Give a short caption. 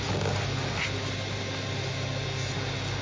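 Origami paper rustling and creasing under the fingers as a paper bird is folded.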